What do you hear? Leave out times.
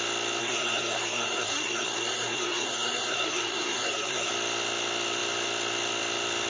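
Parkside PKA 20-LI A1 cordless 20 V compressor running steadily under load as it pumps up a car tyre, an even mechanical hum with a steady high tone over it. The tyre pressure is climbing from about 1.5 bar toward the 2.5 bar shut-off.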